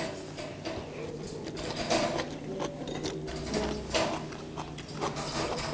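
Close-up eating sounds: chewing and mouth noises, with light clicks of metal chopsticks against plates and bowls.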